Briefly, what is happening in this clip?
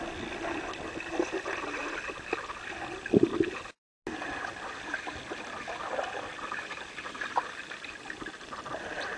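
Rushing, gurgling water with scattered short knocks and splashes.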